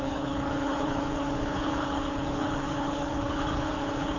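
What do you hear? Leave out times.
RC model plane's motor running at a steady high pitch, heard from a camera riding on the plane in flight, with wind noise over the microphone.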